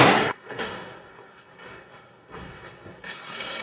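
Water from a tap running into the tub of an LG twin-tub washing machine as a steady rush that begins about three seconds in. It follows a sharp click and a brief loud rush right at the start.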